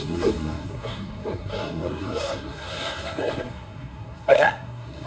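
A woman's voice making short, broken cries that bend up and down in pitch, with one sharp, loud cry about four and a half seconds in.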